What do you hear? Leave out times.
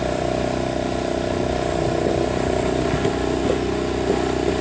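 Small Wolf-Garten riding lawn tractor's engine running at a steady speed while it pushes snow with a front blade.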